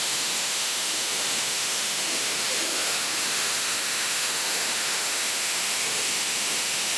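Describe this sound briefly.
Thin waterfall pouring down a rock face into a shallow pool: a steady, even hiss of falling and splashing water.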